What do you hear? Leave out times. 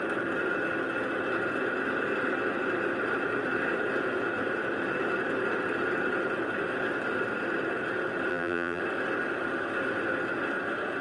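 Small benchtop metal lathe running steadily, spindle turning, during a finishing boring pass with a boring bar inside a steel workpiece. The motor and gears give a constant high whine over an even mechanical hum.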